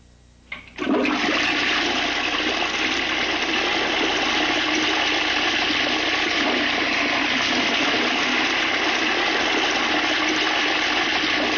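Toilet flushing: a short click, then water rushes in suddenly about a second in and keeps running steadily.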